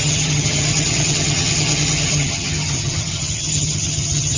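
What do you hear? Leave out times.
Cammed GM V8 truck engine with long-tube headers idling steadily, with the slow, rhythmic tick of an exhaust leak at a header primary, where the header gasket has blown out.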